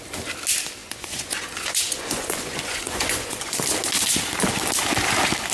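Footsteps pushing through thick brush, with twigs snapping and dry undergrowth crackling at an irregular pace, getting busier in the second half.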